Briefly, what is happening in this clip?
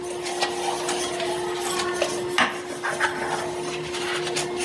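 Dishes being washed by hand in a stainless steel sink: a soapy sponge scrubbing plastic cups, with a few knocks and clinks as cups are handled and set down.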